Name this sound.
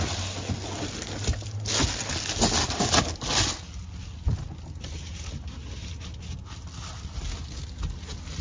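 insulation panel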